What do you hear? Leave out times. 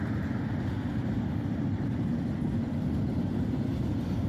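Mixed freight train of tank cars and covered hoppers rolling past: the steady rumble of steel wheels on rail.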